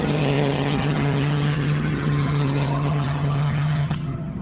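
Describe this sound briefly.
GT3 race cars passing one after another at racing speed, their engine notes rising and falling as they rev through the gears and brake.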